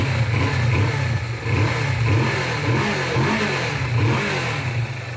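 Kawasaki Vulcan S 650's parallel-twin engine, breathing through its stock exhaust, revved from idle in a series of quick blips. The pitch rises and falls again and again.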